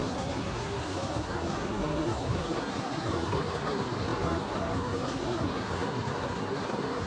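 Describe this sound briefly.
Steady rushing of a small mountain creek, water running over rocks in a continuous even wash.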